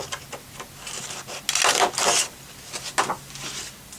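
Patterned cardstock rustling and tapping as it is handled, with a loud cluster of sharp crunching clicks from a craft paper punch cutting through it about two seconds in.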